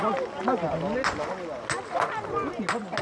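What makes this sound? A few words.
stones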